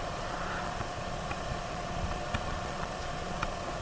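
Steady electrical hum and hiss of the recording setup, with a few faint ticks scattered through it.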